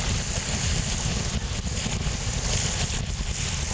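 Strong gusty wind buffeting the microphone in a constant low rumble, with a rushing hiss of wind and choppy lake water behind it.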